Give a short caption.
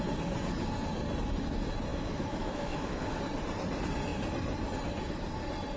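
Covered hopper cars of a fast BNSF freight train rolling past: a steady rumble and rattle of steel wheels on the rails, with a faint high steady ringing tone over it.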